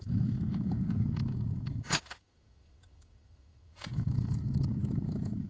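Precision Matthews PM-1228 lathe carriage being run along the bed by hand while a dial indicator checks the DRO scale bracket for alignment. Two stretches of low rumbling, about two seconds each, with a sharp click between them.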